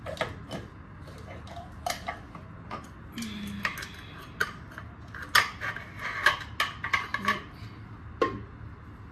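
Scattered clicks and clatters of a blender's plastic lid and jug being handled on a kitchen counter, busiest in the second half. The blender motor is not running.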